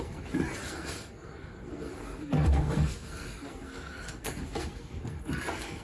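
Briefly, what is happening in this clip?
Handling noise as a large 1/7-scale ARRMA Infraction RC truck is lifted and turned over on a wooden table: soft rustling and a few light knocks and clicks.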